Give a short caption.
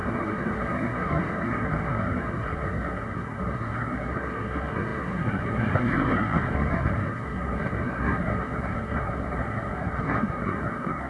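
Motorcycle engine running while riding along a road, mixed with wind and road noise.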